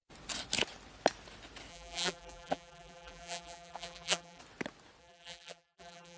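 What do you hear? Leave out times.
Knife blade carving Eastern white cedar in short scrapes and clicks.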